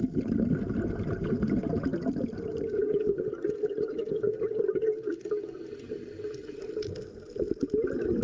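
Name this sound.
diver bubbles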